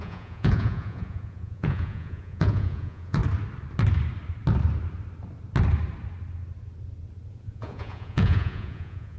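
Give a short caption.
Basketball dribbled on a hardwood gym floor: runs of sharp bounces with short pauses between, each bounce ringing in the large hall.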